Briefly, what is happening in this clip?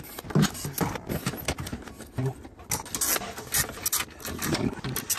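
Hand work in a car's engine bay as a wiring harness is worked into place: a run of small irregular clicks and rattles.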